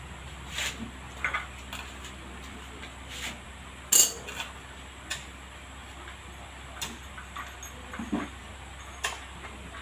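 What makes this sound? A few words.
metal clinks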